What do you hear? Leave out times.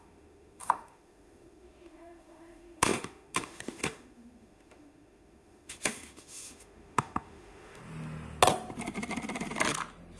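Sakai Takayuki Damascus gyuto chef's knife chopping shallots on a wooden cutting board.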